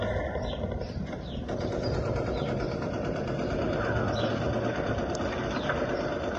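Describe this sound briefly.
Outdoor background noise: a steady low rumble, with faint high bird chirps now and then.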